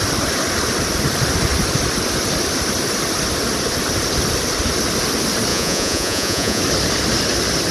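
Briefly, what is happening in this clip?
Steady rush of flowing creek water.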